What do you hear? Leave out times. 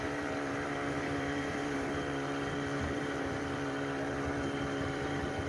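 Motorboat engine running steadily at speed while towing a banana boat.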